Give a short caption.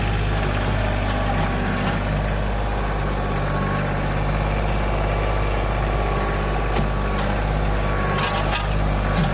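Kioti compact tractor's diesel engine running steadily while the front loader works a stump bucket into the soil.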